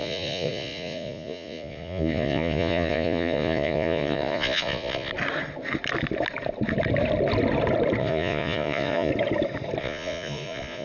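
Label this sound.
scuba bubbles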